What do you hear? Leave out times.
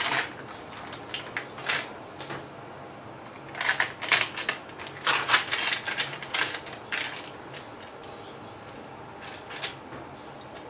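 Baking parchment rustling and crinkling.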